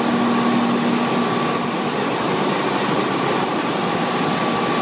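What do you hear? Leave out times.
Pelton-wheel hydro turbine and its generator running at speed: a loud, steady rushing noise with a low hum and a higher whine.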